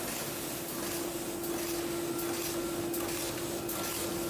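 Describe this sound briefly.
Plastic wicket bag making machine running: a steady mechanical hum and hiss with a held tone.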